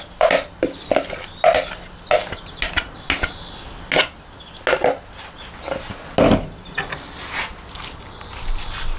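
A spatula knocking and scraping against a mixing bowl in a string of sharp, irregular knocks as sauce is scraped out, with one louder knock about six seconds in. Near the end comes a low rustle as the sauce is spread over tortilla chips.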